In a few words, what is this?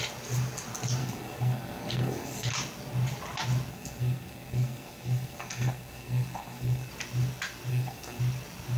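clicking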